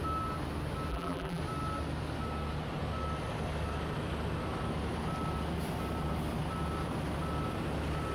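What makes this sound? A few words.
reversing alarm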